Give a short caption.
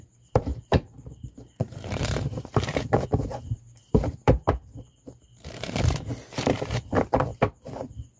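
A deck of tarot cards being shuffled by hand: quick, irregular runs of card clicks and rustling.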